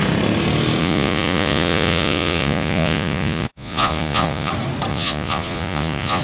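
Steady background din of a busy street stall, then after a sudden cut about three and a half seconds in, a knife scraping in quick, irregular strokes against shawarma chicken and a steel tray.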